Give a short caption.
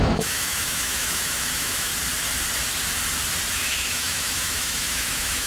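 Heat-staking machine's punch running a heat-and-cool cycle.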